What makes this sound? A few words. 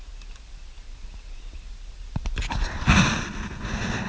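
fishing reel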